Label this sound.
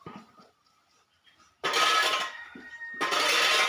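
shovel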